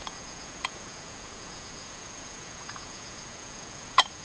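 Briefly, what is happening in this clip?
Insects trilling in a steady, high, unbroken drone, with a few short metallic clicks as a hot sandwich maker is handled.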